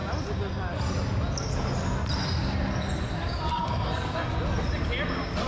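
Knocks and thuds on a hardwood gym court during a volleyball game, over a steady low rumble, with other players' voices faintly in the background.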